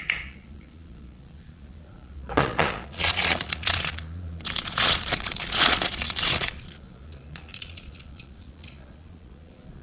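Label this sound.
plastic bag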